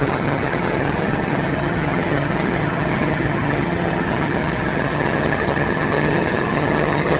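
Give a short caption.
Bajaj Pulsar 220F motorcycle engine running under way, with road and wind noise.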